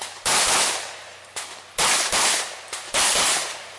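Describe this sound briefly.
Handgun shots fired rapidly, mostly in quick pairs.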